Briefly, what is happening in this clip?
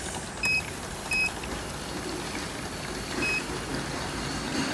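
Short single beeps from the touch buttons of an O2toDerm oxygen dome machine's control panel, eight of them spread irregularly through the stretch as the oxygen flow setting is stepped up and down. Under them runs the steady hiss of the machine running.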